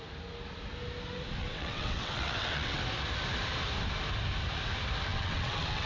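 Boeing 777-200ER's Rolls-Royce Trent 895 turbofans spooling up to takeoff thrust: a deep rumble under a rising whine, growing louder about one and a half seconds in.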